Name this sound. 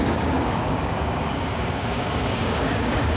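traffic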